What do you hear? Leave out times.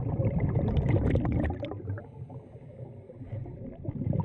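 Scuba diver breathing underwater through a regulator.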